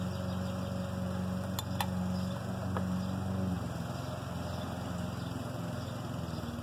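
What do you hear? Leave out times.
A steady low engine drone in the background, swelling and easing in level, with a few faint light clicks of hands handling wiring and parts in an engine bay.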